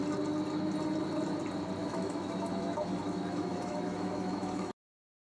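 Fisher & Paykel EcoSmart washing machine running with water flowing, a steady hum under it and a tone that slowly rises in pitch. The sound cuts off suddenly about four and a half seconds in.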